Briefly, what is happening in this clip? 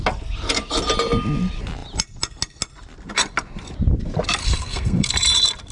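A hand ratchet clicking and steel wrenches clinking and ringing against each other as a socket wrench and a cam-sprocket holding tool are set on a camshaft pulley bolt, with rustling and knocks from handling.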